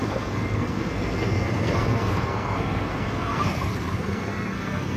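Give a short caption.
Steady mixed vehicle noise: motorcycle and auto-rickshaw engines passing on the road, along with the rumble of a long passenger train rolling slowly on the elevated track. The traffic swells louder now and then.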